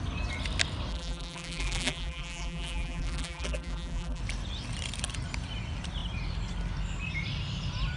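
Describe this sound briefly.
Black Labrador chewing a frozen raw bluegill, with scattered crunches and clicks as its teeth work through the fish, over a steady low outdoor background hum.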